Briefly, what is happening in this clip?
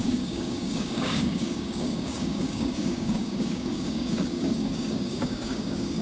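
Miniature live-steam train running along a ridable track: a steady rumble of small wheels on rail with quick regular clicking over the rail joints.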